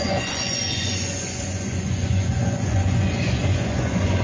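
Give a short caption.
Double-stack intermodal freight train's well cars rolling past, a steady rumble of steel wheels on rail with high-pitched wheel squeal.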